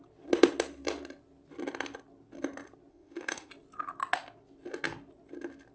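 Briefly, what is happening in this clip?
A chocolate-filled wafer roll being bitten and chewed.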